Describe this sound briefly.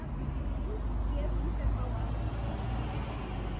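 Road traffic passing a roadside bus stop.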